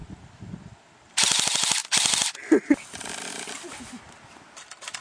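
Rapid full-auto gunfire: a loud burst starting about one and a half seconds in, broken by a brief pause just after two seconds, then quieter rapid firing that keeps on to the end.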